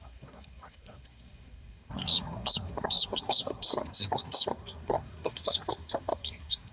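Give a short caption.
Newly hatched chicks peeping in quick runs of short, high cheeps, with broody hens clucking low around them.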